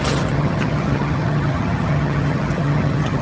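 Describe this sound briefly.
A steady low rumble of machinery or traffic, with scattered light clicks and taps over it.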